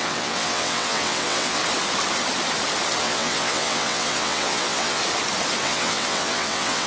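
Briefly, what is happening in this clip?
Spring-fed mountain stream rushing and splashing over rocks and small cascades below a waterfall: a steady, even rush of water.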